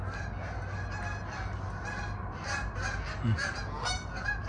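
Domestic geese honking: a run of short calls close together, starting about halfway through and getting busier near the end.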